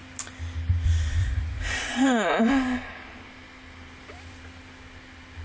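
A woman's wordless vocal reaction close to the microphone: a sharp click, a breath, then a loud sigh-like voiced sound whose pitch dips and rises again.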